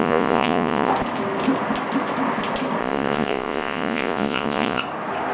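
Shower water running steadily, an even hiss, with faint short chirps or ticks scattered through it.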